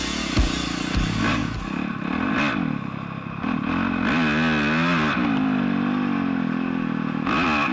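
Motorcycle engine running and revving, with a burst of quick rises and falls in pitch about halfway through and another rev near the end.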